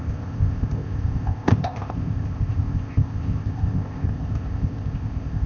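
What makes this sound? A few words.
wrench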